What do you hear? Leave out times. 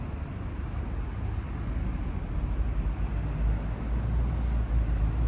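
City road traffic: car and bus engines running and passing.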